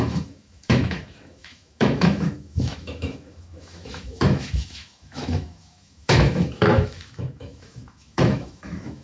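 Flat mop with a microfiber head being worked under a bed frame across laminate flooring: irregular knocks of the mop head and handle against the frame and floor, with quieter sliding scrapes between.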